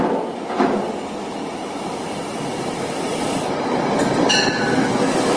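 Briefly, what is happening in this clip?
Metro-North passenger train of Shoreliner coaches approaching and passing close by, its running noise growing loud as it nears and staying loud while the coaches go past.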